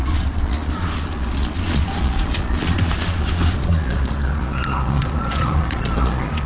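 Shiba Inu puppy's claws clicking and tapping on a wooden floor as it moves about and noses at a hand, with faint rustling over a steady low rumble.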